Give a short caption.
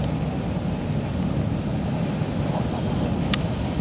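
Running noise of a JR West 700-series Rail Star Shinkansen at speed, heard from inside the passenger car: a loud, steady rumble of wheels and air.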